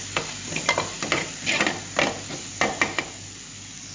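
Metal ladle scraping and clinking against a steel frying pan, stirring chopped garlic that sizzles steadily in hot oil. The scraping strokes stop a little after three seconds in, leaving only the sizzle.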